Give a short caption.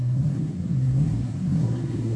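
Ford V8 engine with a four-barrel carburettor and the air cleaner off, running at a steady fast idle.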